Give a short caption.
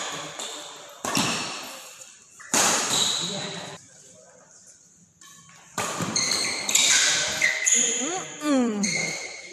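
Badminton rally: rackets hitting the shuttlecock again and again, sharp cracks that ring on in a large, echoing hall, with a short lull before the hits start again.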